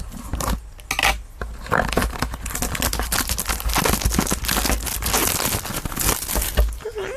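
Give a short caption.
Clear plastic shrink-wrap being torn and peeled off a small cardboard collectible box, crinkling and crackling with many small sharp rips.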